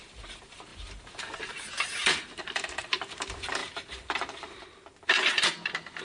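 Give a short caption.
Manfrotto 546B twin-leg video tripod being handled and set up: metal legs knocking and clattering, with sharp clicks of the leg locks.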